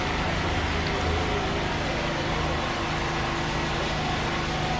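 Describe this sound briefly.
Steady drone of a large electric fan running.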